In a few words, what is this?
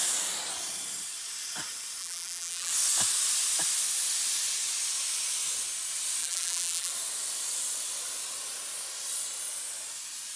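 paint sprayer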